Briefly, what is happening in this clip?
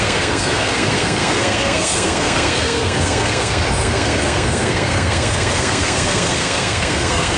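Double-stack intermodal well cars rolling past at speed: a loud, steady rush of steel wheels on rail, with clicking over the rail joints and a faint high wheel squeal.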